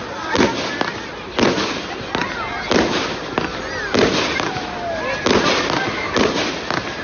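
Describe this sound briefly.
Fireworks display.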